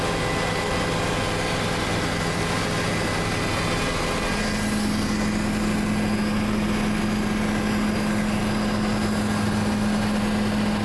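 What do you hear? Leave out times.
Helicopter in flight heard from inside the cabin: a loud, steady drone of rotor and engine with several held tones.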